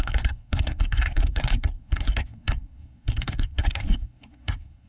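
Typing on a computer keyboard: fast runs of keystrokes broken by short pauses, tailing off near the end.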